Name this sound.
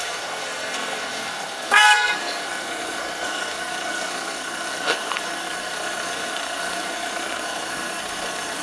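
car horn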